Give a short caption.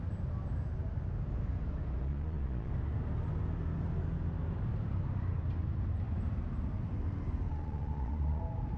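Motorbike being ridden through city traffic: a steady low engine and road rumble with passing scooters and cars.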